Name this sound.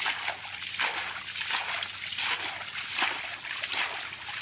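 water splashing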